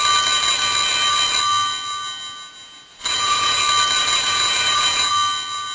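Telephone ringing: two long rings, each steady for about two seconds and then fading, the second starting about three seconds in.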